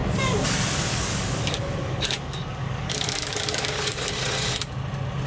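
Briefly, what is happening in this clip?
A diesel truck engine idles steadily underneath.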